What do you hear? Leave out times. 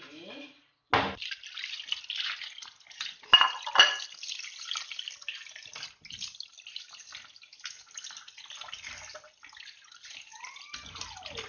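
Water splashing and running as raw chicken feet are washed by hand in a plastic basin in a stainless steel sink, with scattered knocks of the feet and dishes.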